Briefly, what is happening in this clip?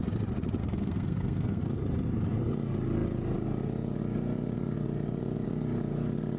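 A motorcycle engine runs continuously while riding a rough dirt track, its pitch rising and falling with the throttle, over a rumble of road and wind noise.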